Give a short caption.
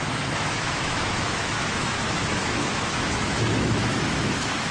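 Heavy rain and gusting wind of a thunderstorm: a loud, steady wash of noise with a shifting low rumble.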